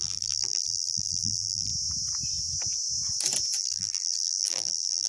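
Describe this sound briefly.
Insects chirring in a steady high-pitched drone, with low rumbling and a few light clicks from a PVC pipe being handled and pushed into a tee joint.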